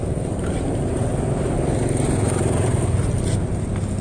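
Street traffic: the low rumble of a motor vehicle's engine passing by on the road, swelling about one and a half to two and a half seconds in and then fading.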